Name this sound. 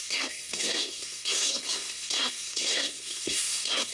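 spatula stirring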